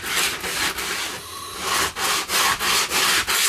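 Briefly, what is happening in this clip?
Pallet-wood boards being hand-sanded with coarse 60-grit sandpaper.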